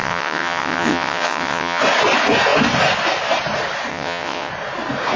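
Freight train cars rolling past: a steady rushing rumble of wheels on rail with irregular knocks and clatter, easing a little near the end.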